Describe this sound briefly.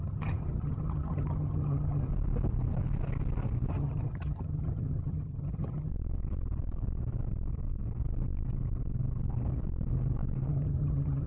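Rally car engine heard from inside the car on a gravel track.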